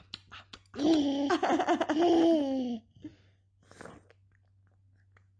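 A loud, drawn-out voice sound, laugh-like, lasting about two seconds and sliding down in pitch at its end, followed by a short softer vocal sound a second later.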